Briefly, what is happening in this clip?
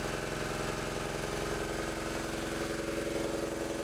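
Portable generator engine running steadily and loud.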